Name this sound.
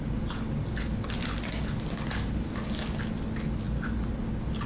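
chips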